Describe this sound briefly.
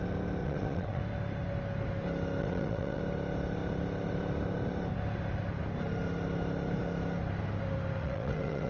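Triumph Speed Twin 900's parallel-twin engine running at highway cruising speed, with wind and road noise.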